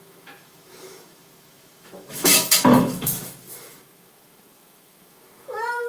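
A loud clatter of several knocks about two and a half seconds in. Then, near the end, a domestic cat meows once in a drawn-out call.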